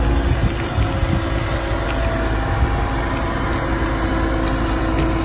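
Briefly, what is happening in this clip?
Liebherr wheeled excavator's diesel engine running steadily under hydraulic work as its grapple swings and drops brushwood onto a bonfire, with faint crackling from the burning brush.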